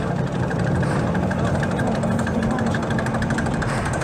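Mine-train roller coaster running along its steel track: a loud, fast, steady clatter of wheels and train rattling.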